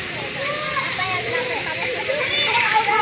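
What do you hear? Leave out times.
Many children talking and calling out at once, an indistinct babble of young voices with no single clear speaker.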